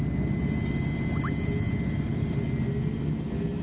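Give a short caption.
Ride noise inside a VMZ-5298.01 trolleybus under way: a steady hum from the drive and road.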